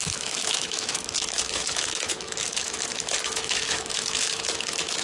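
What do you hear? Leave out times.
Close handling noise.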